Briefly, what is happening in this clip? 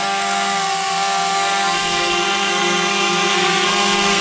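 DJI Mavic Mini quadcopter's propellers whining steadily as it flies overhead, growing gradually louder as it comes down.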